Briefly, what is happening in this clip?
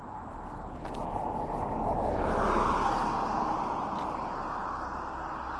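Road traffic passing close by.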